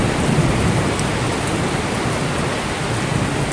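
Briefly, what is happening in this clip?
Heavy thunderstorm rain pouring steadily onto a street and parked cars, with thunder rolling and rumbling through the first two-thirds.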